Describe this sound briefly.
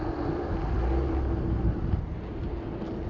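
Wind buffeting the microphone and road noise of a bicycle rolling along tarmac.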